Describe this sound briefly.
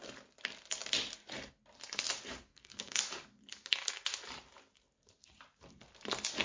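Crunchy slime squeezed, kneaded and stretched by hand, crackling and popping in repeated bursts of dense crackles with short pauses between.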